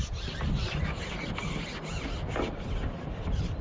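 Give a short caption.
Rubbing and rustling right at the camera.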